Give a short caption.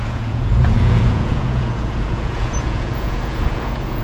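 Vehicle driving slowly along a dirt desert track, a steady low rumble heard from inside the cab.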